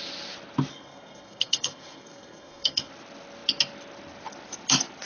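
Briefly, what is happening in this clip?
Sparse, sharp clicks of a computer mouse and keyboard, one or two at a time at irregular intervals.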